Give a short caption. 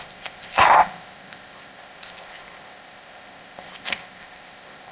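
A yellow plastic Kinder Surprise toy capsule and the small plastic toy parts inside it being handled, opened and set down on a tabletop: sharp plastic clicks and knocks with light clicking and rustling between.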